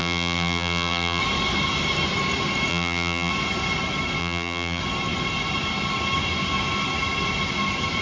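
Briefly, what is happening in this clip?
New Intercity Fleet (Mariyung) double-deck electric train running slowly along a platform: a steady electrical whine of several high tones over a low rumble.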